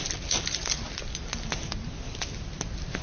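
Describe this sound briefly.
Wood fire crackling.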